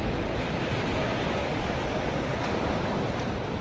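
Sea surf washing in over a shallow sandy beach: a steady rushing noise of breaking waves.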